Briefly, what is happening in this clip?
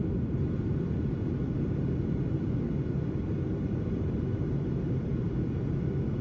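Steady cabin noise inside a Boeing 737-800 in flight: the even drone of its CFM56-7B turbofan engines and the rush of air past the fuselage, low and unchanging, with a faint steady whine above it.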